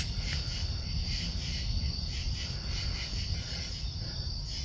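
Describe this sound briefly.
Night insects chirring in one steady, high, unbroken trill, over a low rumble of handling noise.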